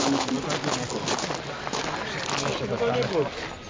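Indistinct chatter of several voices, with scattered sharp clicks and knocks.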